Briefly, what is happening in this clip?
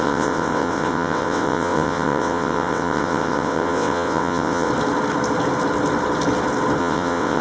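Steady mechanical hum made of several fixed tones over a hiss, unchanging throughout, like machinery running continuously.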